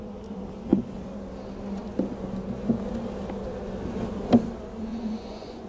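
Honey bees humming steadily over an open hive, with about half a dozen sharp wooden clicks and knocks as a hive tool works the outermost frame loose; the loudest knock comes about four and a half seconds in.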